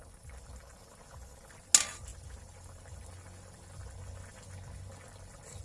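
A wok of chicken stew in pork-and-beans sauce boiling steadily with a bubbling sound, and a single sharp knock about one and a half seconds in.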